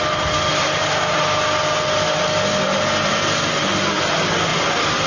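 Three-phase induction motor running steadily on a variable frequency drive set to 48 Hz: an even whirring hum with a steady high whine over it.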